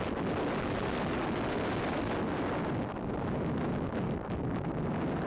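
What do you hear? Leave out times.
Loud, steady rushing of wind on the microphone together with a toboggan sliding fast over packed snow.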